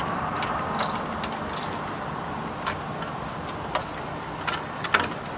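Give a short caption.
Soldering iron and solder working the stepper-motor pin joints on a circuit board: a faint steady hiss with a dozen or so small, irregular clicks and crackles.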